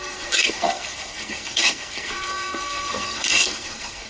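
A metal utensil knocking against a metal cooking pot four times, about a second apart, some knocks leaving a short metallic ring. The last knock is the loudest and rings on.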